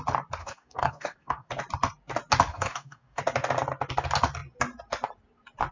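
Typing on a computer keyboard: fast runs of keystrokes in bursts, with a short pause about two and a half seconds in, thinning out and stopping near the end.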